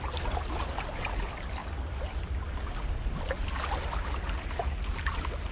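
Wind buffeting the microphone as a steady low rumble, with water lapping and splashing faintly against shoreline rocks.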